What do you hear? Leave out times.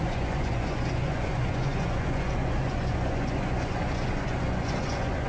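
Steady low rumble of a running vehicle engine, even in level throughout.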